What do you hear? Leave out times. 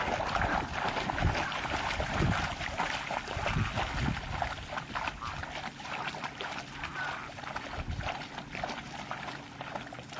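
Dogs wading and splashing through shallow water.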